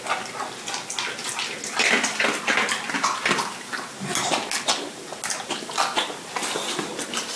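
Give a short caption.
Boxer dogs eating dry kibble and lapping water from stainless steel bowls: irregular crunching and wet lapping.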